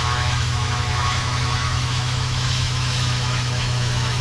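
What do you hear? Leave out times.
FW200 electric RC helicopter flying low.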